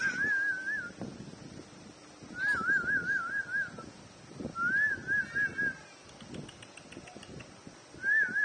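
A high warbling whistle, heard four times as short trilled phrases about a second long, each wavering quickly and evenly around one pitch.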